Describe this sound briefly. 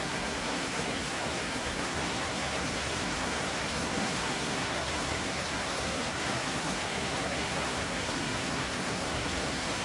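Steady rain falling, a dense even hiss that holds the same level throughout.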